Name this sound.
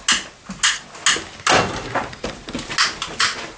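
clicks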